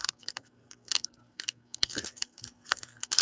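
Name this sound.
card pack wrapper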